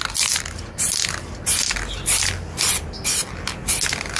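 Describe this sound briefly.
Aerosol spray paint can sprayed in many short hissing bursts.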